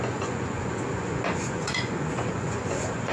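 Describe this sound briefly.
A serving spoon clinking and scraping against a steel pan and a glass bowl as sauced chicken is dished out: about half a dozen sharp clinks spread out, over a steady low hum.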